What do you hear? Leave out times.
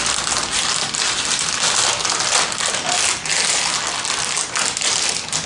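Thin plastic wrapper of a Happy Meal toy crinkling and rustling in irregular handfuls as it is squeezed and worked open by hand.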